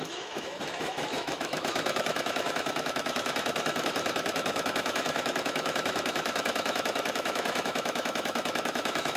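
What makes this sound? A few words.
embroidery machine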